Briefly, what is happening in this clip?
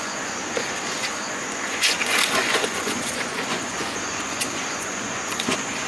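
Fresh banana leaves crackling and rustling as they are folded around a fish and tied with banana-fibre string: a few sharp crackles.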